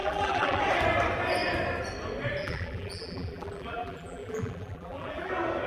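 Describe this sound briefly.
Basketball game sound in an echoing gym: a ball dribbling on the hardwood floor and sneakers squeaking in brief high chirps as players run, with crowd voices in the background.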